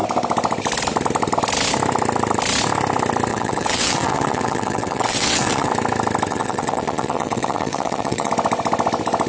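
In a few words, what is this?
motorcycle engine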